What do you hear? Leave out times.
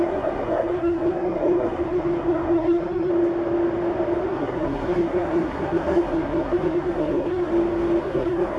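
Delhi Airport Express Line metro train running steadily, heard from inside the carriage: an even rumble of running noise with a constant droning tone of unchanging pitch.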